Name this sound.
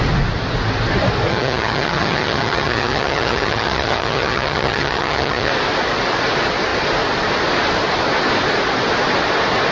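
thunderstorm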